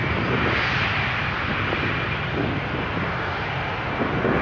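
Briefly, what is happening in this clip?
Jet airliner's engines spooling up on the runway.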